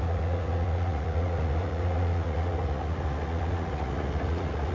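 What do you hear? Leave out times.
Heavy diesel earthmoving machinery running steadily, its engine giving a low constant drone.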